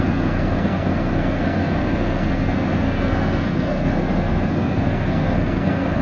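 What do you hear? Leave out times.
Mitsubishi motor grader's diesel engine running steadily under load as it grades a dirt road, with a constant low hum.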